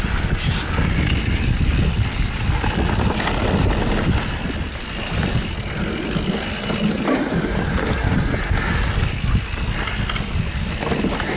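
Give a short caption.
Mountain bike ridden fast down a winding dirt singletrack: a steady low rumble of tyres and frame with frequent knocks and rattles from the bike going over bumps.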